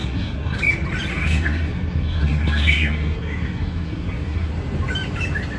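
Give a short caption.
A shrike (pentet) singing a long, unbroken run of short, high chirping notes.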